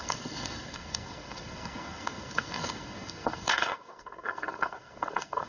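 Small scratching and ticking of a metal awl and fingertips working the leftover front-thong (maezubo) cord into the groove on the underside of a zori sole, with one sharp click about three and a half seconds in.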